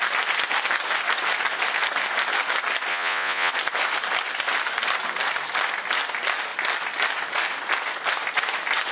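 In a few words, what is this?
applause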